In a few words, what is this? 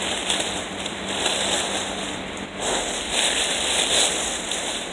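dry leaves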